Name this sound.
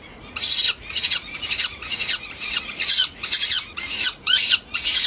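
peregrine falcon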